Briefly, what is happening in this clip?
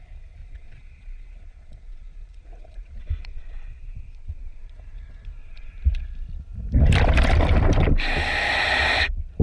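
Heard through an underwater microphone: a diver breathing through an air regulator, two long breaths each with a loud rush of bubbles and regulator hiss. Between them come faint scrapes and clicks of a hand scrub pad working over a fouled boat hull.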